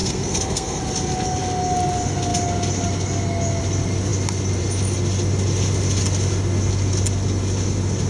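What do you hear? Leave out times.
Steady rumble and low hum inside the carriage of an Electrostar electric train running at speed.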